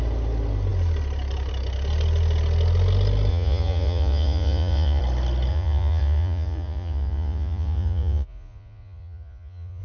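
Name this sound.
truck engine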